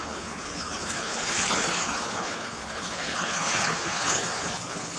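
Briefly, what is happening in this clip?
Steady distant engine drone with a low hum, swelling and easing several times.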